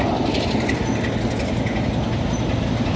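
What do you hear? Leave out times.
Diesel locomotives, including Class 33 No. 33063, moving slowly past in a train.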